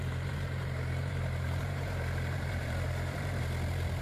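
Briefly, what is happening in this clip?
Mahindra 575 DI tractor's diesel engine running steadily as it drives its cage wheels through a flooded paddy field.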